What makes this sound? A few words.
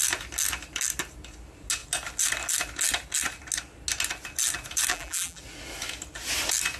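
ratchet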